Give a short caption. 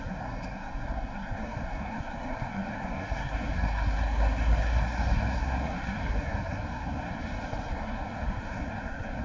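Street traffic ambience: cars passing on the road beside the pavement.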